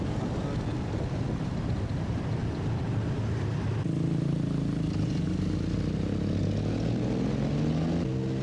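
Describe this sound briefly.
Small motorbike engine running while riding in traffic, with wind on the microphone.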